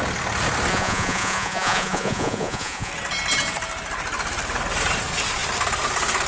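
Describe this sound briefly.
Swaraj 744 FE tractor's three-cylinder diesel engine running under load as it pulls a trailer loaded with straw.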